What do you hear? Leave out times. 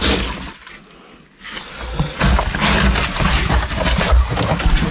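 Loose stones and dry leaf litter crunching and scraping underfoot as someone clambers through a narrow concrete-and-rock passage, in uneven bursts with short pauses, along with the knocks and rustles of the camera being handled.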